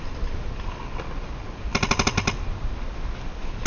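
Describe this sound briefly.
Paintball markers firing rapid strings of shots.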